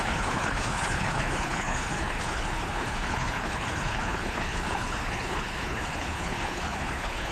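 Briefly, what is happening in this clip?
Steady city-street traffic: car and truck engines and tyres passing on a busy arterial road.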